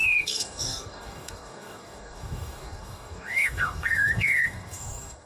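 Eurasian blackbird singing: whistled phrases with high twittering notes, one burst at the start and another about three and a half seconds in, over a low background rumble. The sound cuts off suddenly just before the end.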